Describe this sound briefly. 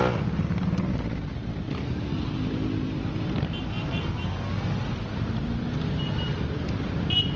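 A procession of many motorcycles passing slowly, their engines running at low speed in a continuous, overlapping rumble.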